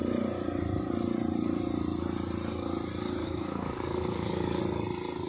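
ATV engine running steadily with an even, unchanging note.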